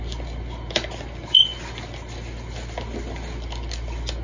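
Small scissors snipping a clear plastic sticker-label sheet: a run of light clicks and snips, with one sharp, louder snip about one and a half seconds in, over a steady low hum.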